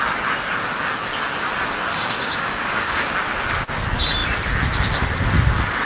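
A large flock of flamingos calling together: a steady, dense chorus of many overlapping calls. A faint high pulsing, about three beats a second, runs underneath.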